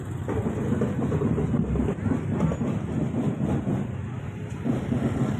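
A motor vehicle running steadily, a continuous low mechanical noise.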